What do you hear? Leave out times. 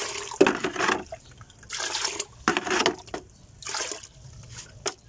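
Water sloshing and splashing as a plastic dipper scoops from a bucket and pours, in several separate splashes with short pauses between.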